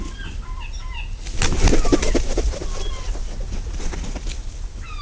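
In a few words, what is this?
gull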